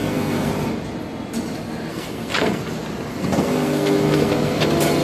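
Toshiba e-Studio 2010AC colour copier running as it prints an adjustment page: a steady mechanical hum with a click about two and a half seconds in. The hum grows louder about three and a half seconds in as the sheet is fed out.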